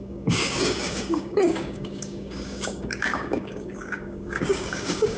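Mouth crunching and chewing hard fizzy tablet sweets (Refreshers), in scattered small crunches and clicks, with a short breathy puff about half a second in.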